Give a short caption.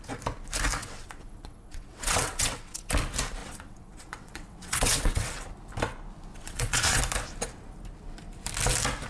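A knife cutting through king crab leg shells on a cutting board.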